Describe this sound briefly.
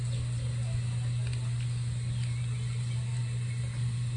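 Small plastic clicks and handling noises as ink-supply tubes and their damper are fitted onto a printer's print head. Under them is a loud, steady low hum from an unseen machine.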